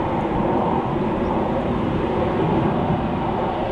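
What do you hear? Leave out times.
Twin jet engines of an Embraer E190 airliner rolling out on a wet runway just after landing, with a steady roar and rumble. The hiss grows brighter later on as the aircraft comes closer.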